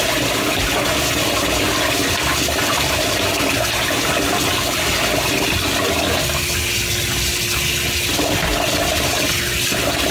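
Kitchen faucet running steadily into a plastic bowl of parboiled rice while a hand swishes and rubs the rice in the water, rinsing off the cloudy starch.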